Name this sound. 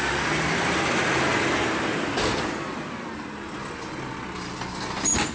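garbage truck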